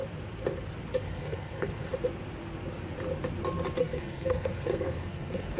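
Steel hook pick working the pins inside a brass Russwin pin-tumbler lock cylinder under a tension wrench: faint, irregular clicks and light scrapes as the pins are lifted one by one, busiest in the second half.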